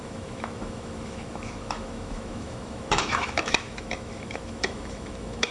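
Small sharp clicks and snaps of a rugged multi-piece phone case being handled and fitted onto an iPhone 6 Plus by hand, with a quick flurry of clicks about two and a half seconds in. A faint steady hum runs underneath.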